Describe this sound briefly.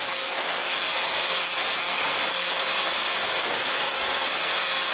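RC model airplane in flight, heard from a camera mounted on it: a steady motor and propeller whine over constant rushing air.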